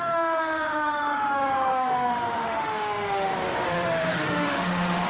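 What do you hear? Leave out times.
Fire engine responding: a few short horn blasts.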